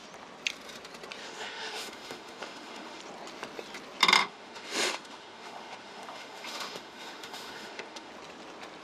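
A person eating close to a clip-on microphone: chewing and small wet mouth and utensil clicks. Two louder short sounds come about three and a half and four and a half seconds in.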